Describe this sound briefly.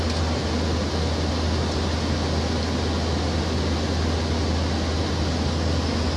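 Steady in-flight noise inside a Boeing 737 flight deck.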